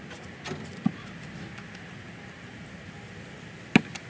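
A basketball bouncing twice on pavement near the end, two sharp bounces about half a second apart, over a steady outdoor background hum. There are a couple of fainter knocks about a second in.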